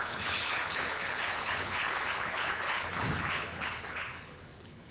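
Audience applauding, a room full of light clapping that dies away about four seconds in.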